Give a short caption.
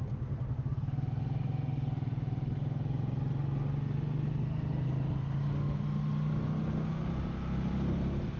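Small motorcycle engine running steadily while riding along a road, heard from on the moving vehicle.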